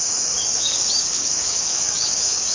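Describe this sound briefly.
Steady, high-pitched chorus of insects.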